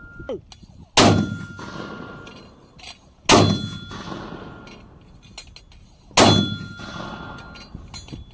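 Mortar firing three rounds in rapid succession, a couple of seconds apart. Each round goes off with a sharp blast, followed by a ringing metallic tone from the tube that fades over about a second.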